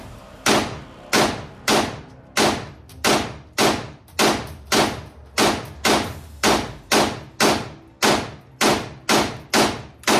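AR-style rifle fired in steady semi-automatic shots, about nineteen of them at nearly two a second, each crack echoing down the indoor range.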